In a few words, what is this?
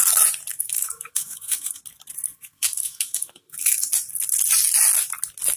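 plastic bag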